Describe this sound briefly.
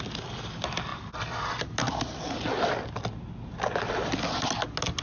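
Fingerboard on a cardboard ramp and desktop: many sharp clacks as the small deck and wheels land and strike the surface.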